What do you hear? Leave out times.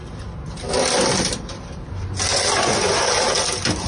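Scraping and grinding of a heavy removed transmission and its transmission jack being shifted over concrete, in two rough bursts.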